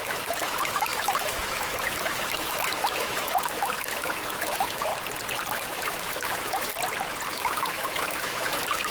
Oberwampach, Luxembourg - Wilz river
On a very bucolic and remote landscape, the Wilz river flowing quietly.